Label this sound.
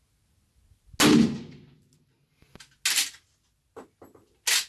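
rifle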